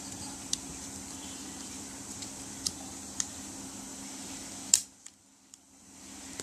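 A few small sharp clicks of hands handling a clear plastic action-camera waterproof housing, over a steady low background hum. A louder click comes about three quarters in, and the sound then drops out for about a second.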